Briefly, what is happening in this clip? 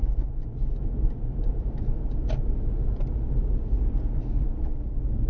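Mazda RX-8 with its twin-rotor rotary engine driving on city streets: a steady low rumble of engine and road noise, with a few light clicks.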